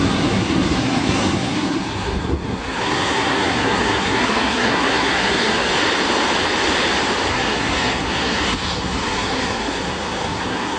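Heavy storm surf breaking and rolling onto a beach in a steady rush of white water that dips briefly about two and a half seconds in, with strong wind buffeting the microphone.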